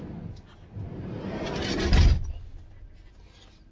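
A camper van door being pulled shut: a rubbing noise that builds, then a loud slam as it closes, about two seconds in.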